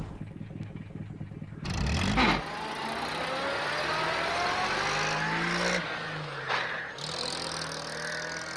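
Small van engine pulling away and accelerating, its pitch climbing steadily, with a dip in pitch about six seconds in before it climbs again.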